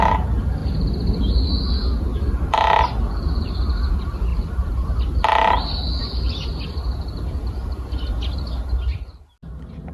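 A crow cawing three times, about three seconds apart, with small birds twittering in the background over a low outdoor rumble. The sound fades out near the end.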